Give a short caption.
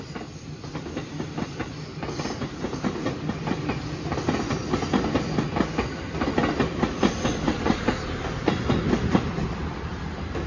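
Electric trains running over station trackwork.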